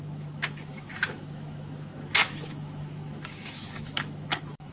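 Paper printout strip from a hematology analyzer's built-in printer being taken and handled by a gloved hand: a few sharp clicks and snaps, the loudest in the middle, and a short paper rustle, over a steady low hum from the analyzer.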